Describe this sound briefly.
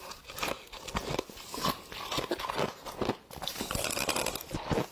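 Mouthfuls of fluffy freezer frost crunched and chewed close up, in quick, crisp crunches with brief pauses, along with the squeak and crumple of the frost block squeezed and broken apart by hand.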